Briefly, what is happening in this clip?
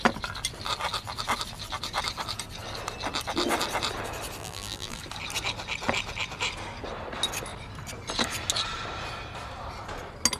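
Scattered clicks, taps and scraping from small metal parts and hand tools being handled on a workbench.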